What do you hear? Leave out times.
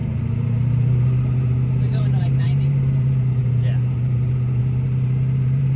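Vehicle engine running at a steady speed, heard from inside the cab.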